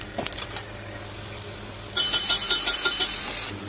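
A steady low hum with a few light clicks, then, about halfway in, a rapid metallic rattle with a ringing edge that lasts about a second and a half.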